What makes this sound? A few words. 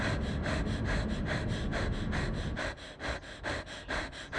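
breathing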